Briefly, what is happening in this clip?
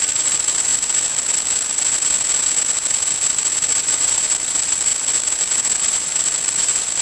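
Steady static hiss from an analog FPV video downlink's audio channel, with a thin, steady high-pitched whine running through it.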